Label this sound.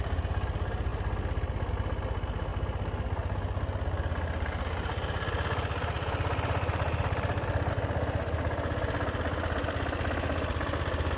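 scooter engine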